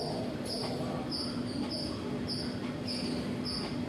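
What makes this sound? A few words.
cricket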